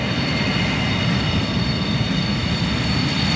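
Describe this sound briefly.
A Class 67 diesel locomotive passes close.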